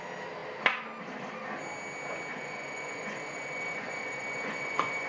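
Two short, sharp clicks about four seconds apart, the louder about a second in, as small metal lock parts are handled, over a steady room hum with a faint high whine.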